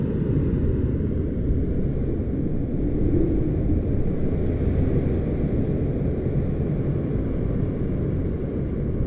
church, migojnice, slovenija - stony water font
Griže, Slovenia, 15 February 2014